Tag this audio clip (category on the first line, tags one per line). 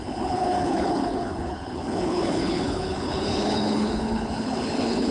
Sound effects > Vehicles
motor
tram